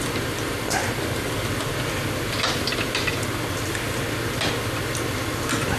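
Hands working a rubber seal and ribbed plastic wiring conduit into place on a car's trunk lid: scattered small clicks and ticks, the sharpest about two and four seconds in, over a steady low hum.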